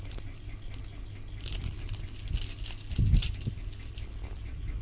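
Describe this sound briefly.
Clear plastic parts bag crinkling and rustling as it is handled.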